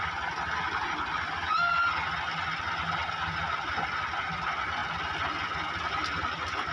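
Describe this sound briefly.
Diesel farm tractor engines, a Massey Ferguson 375 and a Ghazi 65 hp, running at a steady idle.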